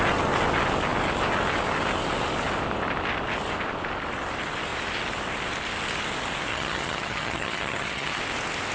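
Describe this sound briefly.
A 500cc 1974 Triumph Trophy motorcycle underway.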